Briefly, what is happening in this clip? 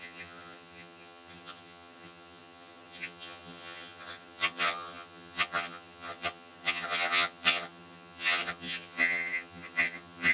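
Hand tools and small metal hardware clicking and clinking: needle-nose pliers and a nut driver working the small nuts, screws and wires of a 1923 Chelsea Model 102 regenerative receiver's metal framework as it is taken apart.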